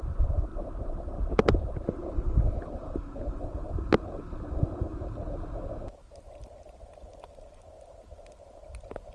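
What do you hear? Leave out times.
Underwater sound picked up by a camera in its housing.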